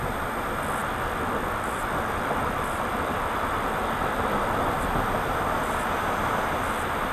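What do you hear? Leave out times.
Steady road and engine noise of a car at freeway speed, heard from inside the cabin.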